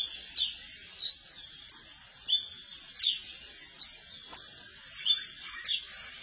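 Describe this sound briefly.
Flock of yellow-billed cardinals calling while feeding.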